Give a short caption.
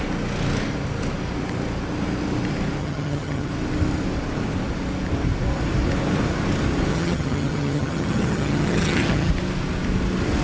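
A steady low rumble.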